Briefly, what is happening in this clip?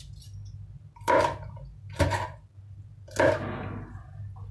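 Kitchen knife chopping hot green peppers on a wooden cutting board.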